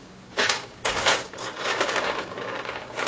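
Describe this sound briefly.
A 3D-printed plastic bearing and its loose M3 screws clicking and rattling as they are picked up and handled on a hard desk surface, in a string of short bursts.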